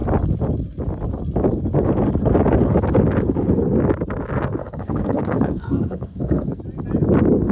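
The single-cylinder diesel engine of a Kubota two-wheel walking tractor chugging steadily with a rapid rhythmic knock as it pulls a trailer under load.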